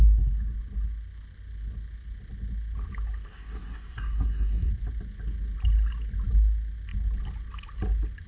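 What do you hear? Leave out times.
Kayak being paddled on calm water: paddle strokes dipping and splashing, with low rumbling bumps and small knocks of the paddle against the hull, in uneven swells.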